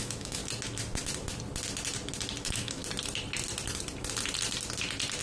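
Mustard seeds crackling and popping in hot oil in a small tadka pan: rapid, irregular pops over a light sizzle, with sharper pops about one second and two and a half seconds in. The crackling shows the oil is hot enough and the tempering is ready for the cumin.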